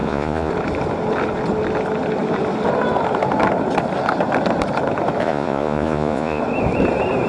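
Fast-flowing Zanskar River rushing past the ice shelf, a steady loud roar of water. Footsteps crunch and click on packed snow and ice.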